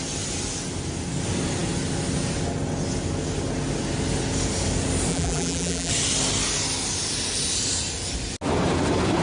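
Steady hissing spray from a car wash high-pressure hose, swelling and easing as it is moved about. Near the end it cuts off abruptly and a louder, deeper rushing spray takes over.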